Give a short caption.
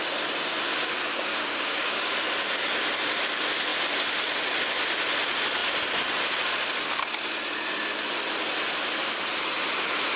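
Engine of a homemade cone-screw wood splitter running steadily at a constant speed while logs are fed onto the spinning cone.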